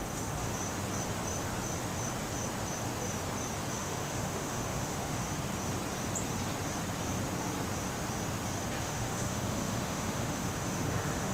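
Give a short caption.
Cricket chirping: a high, steady, evenly pulsed trill.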